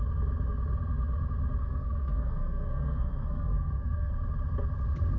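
Car on the move: a steady low rumble of road and engine noise.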